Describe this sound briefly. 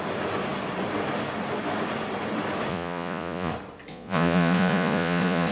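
BEKO WMB 51441 front-loading washing machine turning its drum, with laundry and water sloshing inside.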